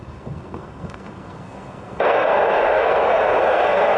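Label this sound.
radio static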